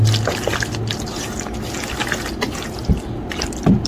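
A spoon stirring a wet mung bean and flour batter in a metal bowl: soft wet squishing with scattered clicks of the spoon on the bowl. There is a knock about three seconds in and a louder knock just before the end.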